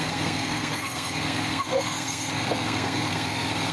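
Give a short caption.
Sawmill saw running with a steady motor drone under a dense hiss, as short logs are pushed through it; the cutting noise shifts now and then as each piece goes through.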